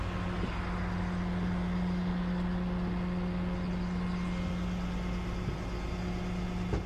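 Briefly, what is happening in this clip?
Rollback tow truck's engine running steadily at raised revs to power the bed hydraulics as the flatbed tilts and slides back.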